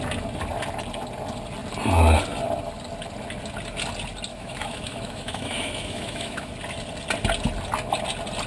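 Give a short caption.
Wooden spoons stirring squid rings and vegetables through the sauce of a stew in a cast-iron casserole, a soft wet sloshing and scraping with small clicks, over the steady low sound of the simmering pot.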